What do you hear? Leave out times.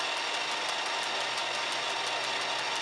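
Metal lathe running steadily, its motor and gear train turning a connecting rod on the faceplate while the tool takes a power-fed facing cut on the big-end bearing.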